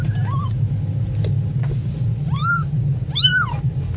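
Very young kittens mewing: a couple of faint, high chirps at the start, then two louder high-pitched mews about a second apart in the second half. A steady low hum runs underneath.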